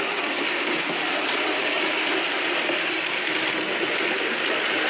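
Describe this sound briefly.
Model railway train running along the layout track: a steady whirring rattle of motor and wheels with rapid fine clicking over the rail joints.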